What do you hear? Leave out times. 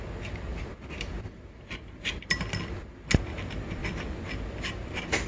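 Steel adapter of a crankshaft installer tool being screwed by hand onto the crank end of a two-stroke dirt-bike engine: runs of quick small metal clicks and scrapes.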